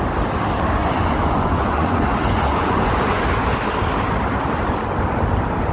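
Road traffic on a city street, with a vehicle driving past and swelling loudest about halfway through. Wind buffets the microphone with an uneven low rumble.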